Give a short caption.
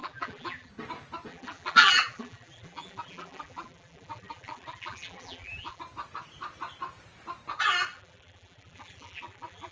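Chickens clucking faintly in a quick, broken patter. Three louder, sharp calls stand out.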